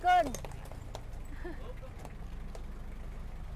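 Mitsubishi Colt pickup truck's engine idling steadily, with a few light knocks over it.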